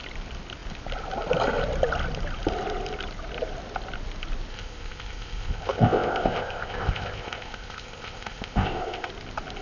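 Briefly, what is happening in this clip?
Muffled snorkel breathing heard underwater.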